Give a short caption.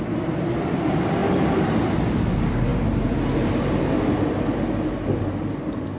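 A passing vehicle.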